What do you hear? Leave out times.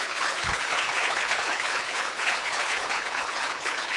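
A roomful of people applauding.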